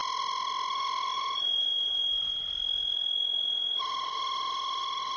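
Lathe cutting tool squealing as it chatters against a spinning metal workpiece: a steady, high-pitched whine. About one and a half seconds in it jumps to a higher pitch, and about two seconds later it falls back to the lower one.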